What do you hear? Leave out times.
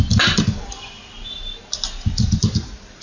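Computer keyboard keys being typed in short bursts of a few keystrokes each, with pauses in between.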